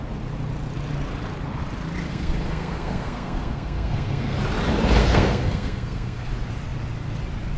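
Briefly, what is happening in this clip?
Road traffic going by, a steady low rumble.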